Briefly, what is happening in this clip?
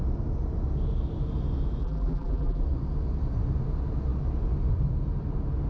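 Steady low rumble of a moving vehicle.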